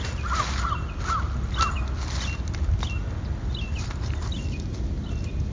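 Dry fallen leaves rustling and crackling in short, faint bouts as the cats scuffle over a small snake in the leaf litter. A bird chirps four short calls a little after half a second in, with other faint chirps in the background.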